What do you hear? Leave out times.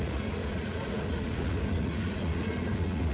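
Covered hopper cars of a grain train rolling steadily past close by: a continuous rumble and clatter of steel wheels on the rails.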